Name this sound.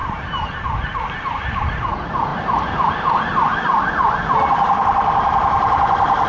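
siren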